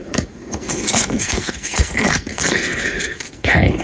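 Pokémon trading cards rustling, with a string of small clicks and snaps, as a handful fresh from a booster pack is flicked through and rearranged in the hands.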